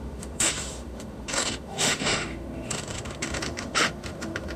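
Scissors snipping through printed A4 paper, a handful of short crisp cuts with paper rustling between them as a box template is cut out along its lines.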